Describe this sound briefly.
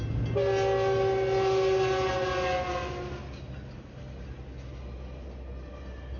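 Passenger train's horn sounding the grade-crossing signal, long, long, short, long, louder as the train nears, the last long blast the loudest. Crossing bells ring steadily throughout, and the train's rumble follows the horn.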